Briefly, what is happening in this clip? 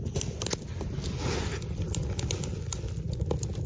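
Wood campfire crackling and popping.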